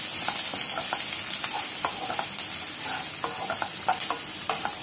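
Chopped onions, ginger and garlic sizzling in hot oil in a pan with a steady hiss, while a slotted wooden spoon stirs them, scraping and tapping against the pan in short scattered clicks.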